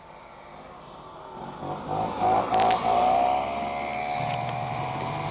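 Snowmobile engine accelerating. It is quiet at first, grows much louder about two seconds in and then runs steadily, with its pitch rising again near the end.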